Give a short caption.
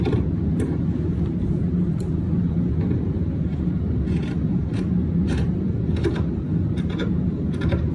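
Scissors cutting through cloth: a series of irregular short snips and clicks from the blades, over a steady low hum.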